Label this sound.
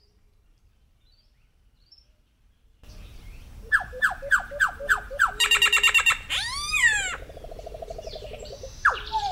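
cacique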